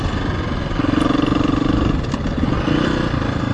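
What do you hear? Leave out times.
KTM 350 EXC-F's single-cylinder four-stroke engine running under way, its note rising and falling with the throttle over a heavy low rumble.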